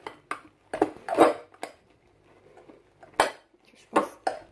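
A utensil knocking and scraping against a glass mixing bowl as slime ingredients are stirred, in a string of short, sharp clinks. The loudest comes about one and a half seconds in, followed by a quieter stretch of a second or so.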